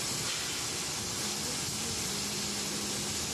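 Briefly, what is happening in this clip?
Steady loud hiss of a multi-torch oxy-fuel flame-cutting machine, its torches burning through steel plate.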